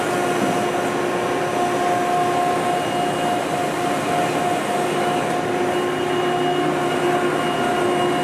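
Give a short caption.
Steady whirring hum of running machine-shop machinery, with several steady tones held throughout and no pauses.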